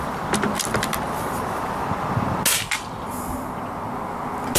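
SMK SX78 CO2 air rifle being readied and fired: a few light clicks of the bolt and action early on, a sharp click a little past halfway, then a single sharp shot near the end, the loudest sound.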